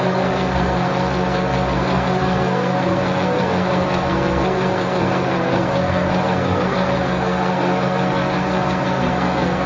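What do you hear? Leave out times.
XK X380 quadcopter's four motors and propellers in flight, picked up by its own onboard camera: a steady hum of several tones that holds level throughout.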